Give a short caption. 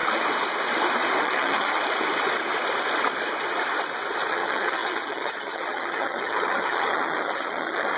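Shallow rocky stream running over stones: a steady rush of flowing water.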